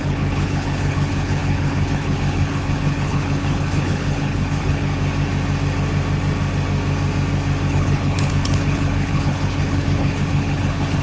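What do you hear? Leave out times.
Steady low hum of running machinery with a fast, even pulse.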